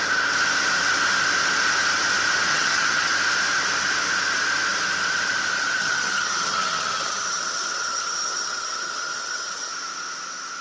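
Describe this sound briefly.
Marquart MA-5 Charger biplane in flight, heard from the open cockpit. A high whining tone wavers slightly in pitch over a steady hiss of rushing air, with the engine faint underneath.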